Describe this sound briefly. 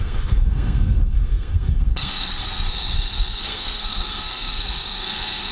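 Steam engine blowing off steam.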